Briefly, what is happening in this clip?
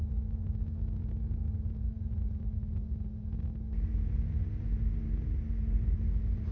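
Dense low rumbling noise drone with a steady hum underneath, as on an experimental film soundtrack.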